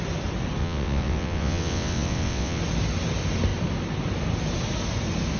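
Steady rushing noise with a low rumble underneath, unbroken and even.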